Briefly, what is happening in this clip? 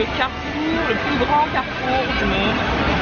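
People talking over the steady crowd noise of a busy street.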